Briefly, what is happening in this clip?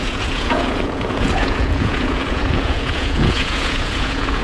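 Mountain bike riding fast downhill on a gravel track: wind rushing over the camera microphone and tyres rolling and crunching over loose stones, with scattered knocks and rattles from the bike over bumps.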